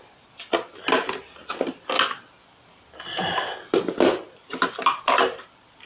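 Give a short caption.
Hard plastic clicks, knocks and rattles as a Flytec amphibious RC stunt car is handled and turned over and its battery pack is pushed into place.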